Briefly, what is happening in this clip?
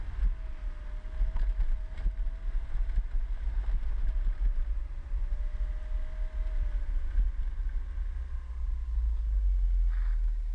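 A motor scooter ridden down a bumpy dirt road, heard from a camera mounted on it: a loud, low, fluctuating rumble of wind and road.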